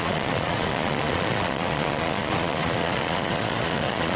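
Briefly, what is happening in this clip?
Cessna 310 cabin noise on final approach: twin piston engines and propellers running steadily, with a steady hum under a rushing airflow hiss.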